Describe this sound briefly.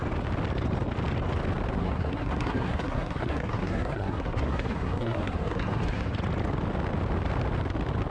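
Loud, steady wind noise on the microphone of a moving motorcycle, with the Daelim Daystar's small 125 cc V-twin engine running underneath at a steady cruising speed.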